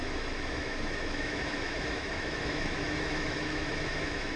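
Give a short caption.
Steady rush of wind and tyre-on-road noise from a Honda Civic driven at speed on track, picked up outside the car beside the front wheel, with the note of its 1.8 VTi B18C4 engine faint underneath.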